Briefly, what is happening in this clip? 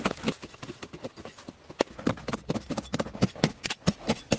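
Hand digging tools striking and scraping dry sandy soil in quick, repeated strokes, with dirt being loosened and pushed aside.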